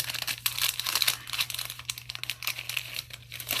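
Thin clear plastic packaging crinkling as it is handled, a dense run of small irregular crackles.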